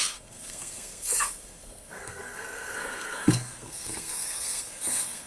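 Steam iron lifted and pressed onto fabric: a few short hissing puffs, then a thud about three seconds in as the iron comes down, with a faint steady hiss after it.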